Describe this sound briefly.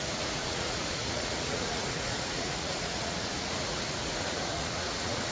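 Steady, even rush of falling water from a fountain or water feature.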